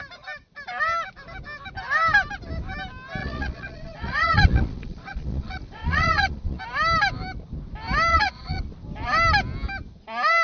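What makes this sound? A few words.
goose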